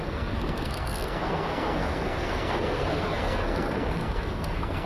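Steady wind buffeting the microphone over sea water washing against a small boat's hull.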